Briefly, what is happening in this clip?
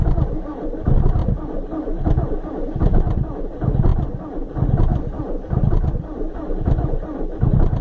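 VW Golf IV 1.9 TDI PD four-cylinder diesel being cranked by its starter at −18 °C without catching.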